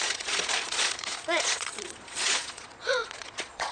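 Candy wrappers crinkling as hands rummage through a plastic candy bucket, with a few short hums from a girl and a sharp click near the end.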